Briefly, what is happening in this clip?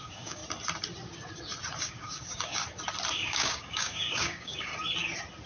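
Hands scooping and pressing dry, crumbly potting soil.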